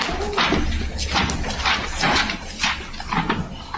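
Book pages being turned, heard as a quick, irregular series of short paper rustles and light clicks.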